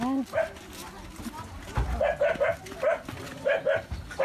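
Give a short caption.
A dog barking in short, quick runs.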